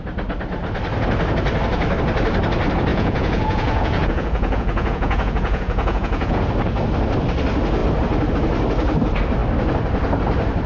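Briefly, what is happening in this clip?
Narrow gauge steam train running, heard from an open coach: a steady rumble and clatter of the wheels and coach. Three short whistle tones sound over it.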